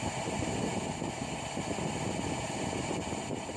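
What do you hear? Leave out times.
Steady engine-room machinery drone, an even low rumble with several constant hums above it and no change in pitch or level, as played by a ship engine-room simulator.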